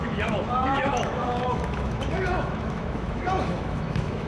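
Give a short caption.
A football being kicked on an outdoor hard court: a few sharp thuds.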